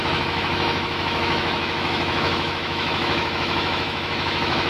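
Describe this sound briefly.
29 hp Petter diesel engine running steadily.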